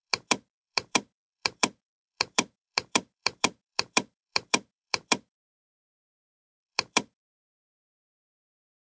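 Computer mouse button clicked about ten times, each click a pair of sharp ticks from the press and the release, in an uneven rhythm with a longer pause before the last one; dead silence between clicks.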